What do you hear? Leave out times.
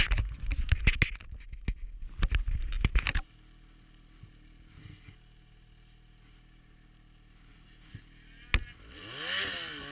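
Ski-Doo Freeride 146 snowmobile's two-stroke engine with an aftermarket GGB exhaust, revving up and falling back again and again under throttle in deep snow.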